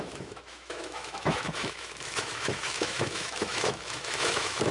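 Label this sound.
water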